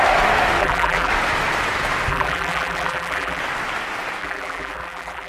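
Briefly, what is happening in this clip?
Applause with a few cheering voices right after a string orchestra's final chord.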